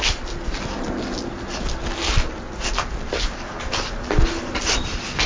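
Feet shuffling and stepping on a concrete patio during a dance move, with a few sharper thumps.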